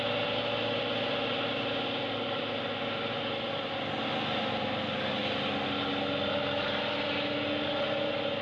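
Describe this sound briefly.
Diesel engine of an intercity bus running under load on a climb, heard from close behind. Its pitch shifts several times.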